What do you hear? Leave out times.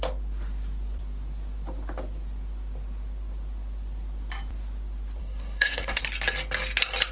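Toy cookware and plastic toy food being handled: a small steel toy frying pan and plastic pots and utensils clinking and clattering as pieces are set down and moved about. The sounds come as scattered clicks.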